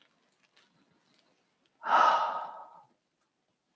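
A single audible exhale, a breathy sigh, about two seconds in. It starts sharply, lasts about a second and fades out. Around it there is near silence.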